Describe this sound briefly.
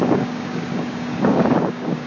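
Steady rushing background noise at an elevated Skytrain station.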